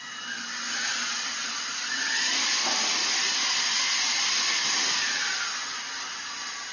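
Small wheeled robot's electric drive motors whirring as it drives. It is a steady hiss-like whirr with a faint whine that rises and then falls in pitch, swelling after about a second, loudest in the middle and easing near the end.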